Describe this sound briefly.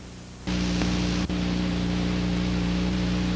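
Steady electrical hum with hiss, the kind of noise left on the soundtrack of a silent film transfer.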